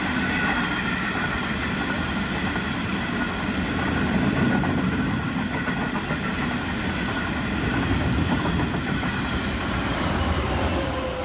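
Freight train of loaded hopper wagons rolling past close by: a loud, steady rumble of steel wheels on rail, with a high ringing wheel squeal over it. Near the end a squeal glides down in pitch and the sound falls away.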